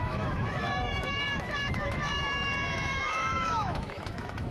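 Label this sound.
human voice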